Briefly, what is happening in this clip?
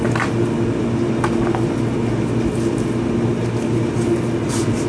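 A steady low machine hum, like a room air conditioner or fan running.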